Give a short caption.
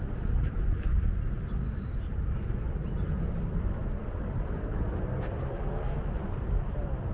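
Outdoor background noise: a steady low rumble.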